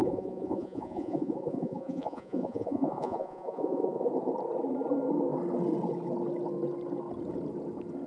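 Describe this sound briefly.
Muffled underwater soundscape.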